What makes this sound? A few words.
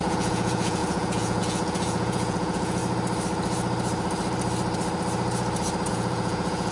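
motor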